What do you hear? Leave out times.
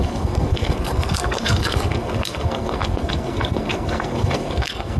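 Close-miked biting and chewing of crispy deep-fried skewered food, a breaded fried cutlet among it, with frequent sharp crunches.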